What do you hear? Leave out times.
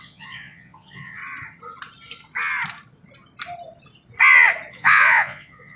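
House crows cawing repeatedly, with harsh calls coming singly and in quick runs of several.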